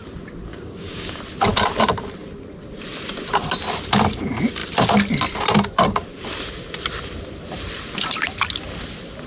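Scattered knocks and clatters from handling in a fishing boat, with some water splashing, over a low steady background.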